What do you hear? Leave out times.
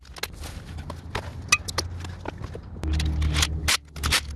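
Lug nuts being fitted and tightened on a Jeep Grand Cherokee wheel with a cordless driver and by hand: a run of irregular metallic clicks, rattles and scraping.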